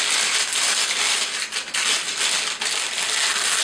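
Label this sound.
plastic bag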